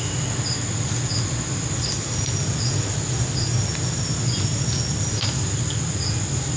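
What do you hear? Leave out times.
Crickets chirping at night.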